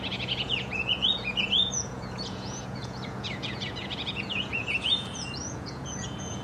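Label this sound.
songbird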